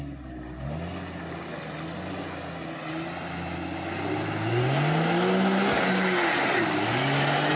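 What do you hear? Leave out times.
Lifted 4x4 off-road engine revved hard again and again as the vehicle works through deep mud.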